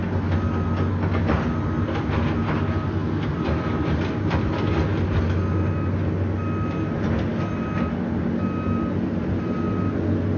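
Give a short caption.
Diesel engines of a compact track loader and a tracked excavator running, with the tracks clattering and metal clanking now and then.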